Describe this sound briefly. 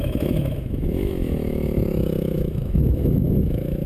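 Yamaha dirt bike's engine running under load as it rides through sand, its revs rising and falling, heard from a helmet-mounted camera with wind buffeting on the microphone.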